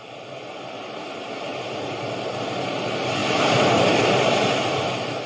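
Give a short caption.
Ocean-waves sleep-sound recording played from an Amazon Alexa smart speaker.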